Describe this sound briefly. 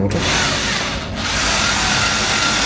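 Electric drill running steadily, spinning a mandrel that winds 0.8 mm jewelry wire into a tight coil (spring) for Bismarck chain links.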